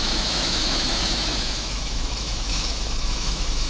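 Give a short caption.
Rough sea surf rushing and churning steadily around people in the water, as a continuous loud wash of noise.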